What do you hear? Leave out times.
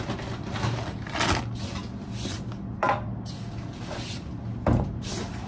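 Kitchen handling sounds: containers and packaged food picked up and set down on a stainless steel counter, a string of separate knocks and clinks.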